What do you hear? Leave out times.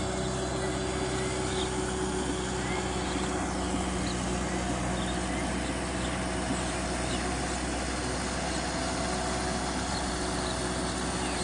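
Kubota M6040SU tractor's diesel engine running steadily as it works through paddy mud.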